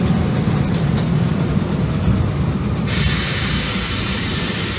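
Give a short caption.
Volkswagen 15.190 EOD bus heard from inside the cabin, its diesel engine running with the low engine note easing off, and a thin high whine coming and going.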